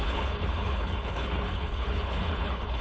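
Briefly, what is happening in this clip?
Motorcycle riding along at steady speed: continuous engine, road and wind noise, dominated by a deep rumble.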